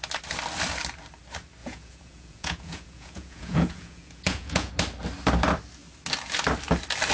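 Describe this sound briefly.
Plastic tarp crinkling as it is handled, with many small irregular clicks and knocks from metal grommet parts on a wooden bench.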